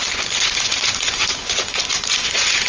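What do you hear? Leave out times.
Foil wrappers of 2020 Topps Finest WWE trading-card packs crinkling as a handful of packs is shuffled by hand: faint, with many small crackles.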